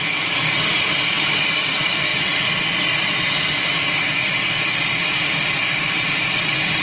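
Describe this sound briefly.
Brazing torch flame hissing steadily as it heats a copper refrigerant line joint on an air-conditioning condenser.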